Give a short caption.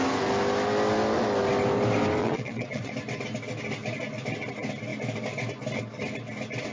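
1969 Camaro pro street drag car's V8 accelerating hard down the strip, its revs rising and dropping at two gear changes.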